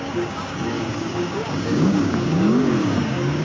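A vehicle engine revving up and back down twice, about one and a half seconds in, over a steady hum of engines and people's voices.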